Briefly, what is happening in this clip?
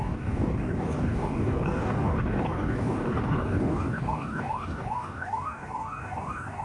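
Heavy diesel trucks and motorbikes running past on a bend.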